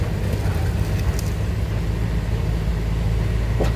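Steady low rumble of a vehicle engine idling.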